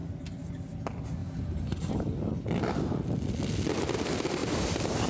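Aerial fireworks going off: scattered sharp bangs at first, then a denser, louder run of bursts and crackle from about one and a half to two and a half seconds in.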